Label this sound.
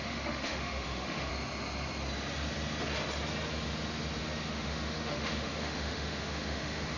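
backhoe engine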